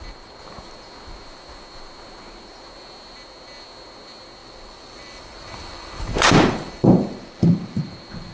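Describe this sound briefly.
Golf swing with a gap wedge in an indoor simulator bay: a short swish.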